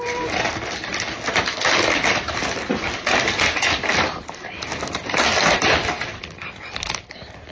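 Crackling, rustling and clicking of plastic toy packaging being handled and opened, an irregular run of quick sounds; a child's voice is heard briefly at the start.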